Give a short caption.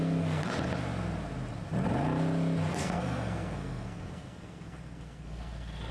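Mercedes-AMG W463A G63's twin-turbo V8 revved repeatedly in place through an Fi Exhaust Ultra Edition valvetronic muffler: about a dozen blips, each rising and falling back to idle. In the later revs the exhaust valves are open.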